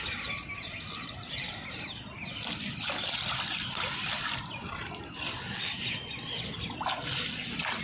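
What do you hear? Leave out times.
Small birds chirping in quick, short calls throughout.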